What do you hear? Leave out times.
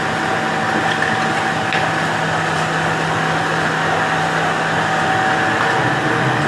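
Steady mechanical room hum with a few light, sharp clicks of kitchen utensils, about four, as filling is spooned onto burger buns.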